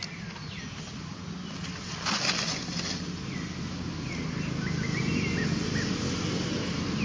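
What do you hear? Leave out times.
Outdoor ambience.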